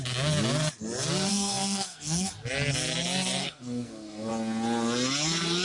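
Kawasaki KX85 two-stroke dirt bike engine revving hard up a muddy climb, its pitch rising and falling as the throttle is worked, with a long slow dip and climb in pitch through the middle.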